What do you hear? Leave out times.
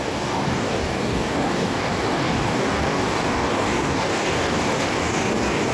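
Ocean surf breaking and washing up the beach: a steady rushing noise that swells and eases a little.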